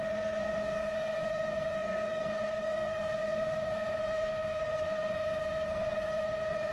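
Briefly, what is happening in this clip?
Motors and propellers of a GepRC MOZ-7 long-range FPV quadcopter in steady cruise, a constant whine over rushing noise.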